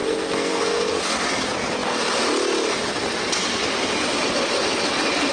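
Go-kart engine heard from on board, running at steady high revs for about a second, then easing off into a rougher, uneven running as the kart slows.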